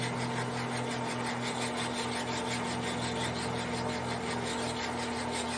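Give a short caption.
Metal lathe running at steady speed, a steady hum with a fine even rhythm from the drive, as the tool takes a light skim pass along a spinning brass bar to cut through the oxide skin.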